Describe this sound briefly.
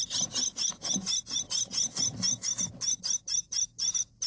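Common myna nestlings begging at the nest as an adult feeds them.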